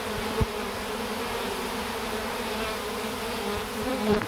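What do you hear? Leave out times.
A honeybee swarm humming steadily as it walks into a hive box, drawn in by its queen's pheromone. Now and then a single bee flies close by, briefly louder, a few times.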